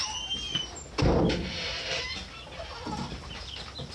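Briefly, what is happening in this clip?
Four-week-old chicks peeping in short sliding calls, with a chick's wings flapping as it flutters up out of a cardboard box.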